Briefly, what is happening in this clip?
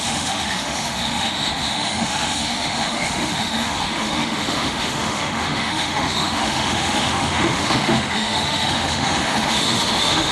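Bulldozer working, its engine running under the metallic squealing and clanking of its steel tracks.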